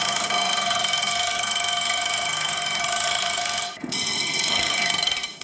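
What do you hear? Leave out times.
Chicago Pneumatic CP717 air hammer hammering a chisel against a stuck tractor clutch assembly, the struck metal ringing in several steady pitches. A few short trigger pulls come first.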